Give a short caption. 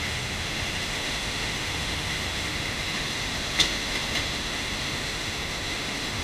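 Muffled, steady rush of a rocky mountain creek, dulled by a GoPro waterproof housing, under a low truck-engine rumble that comes and goes as a Toyota pickup rock crawler picks its way over the boulders.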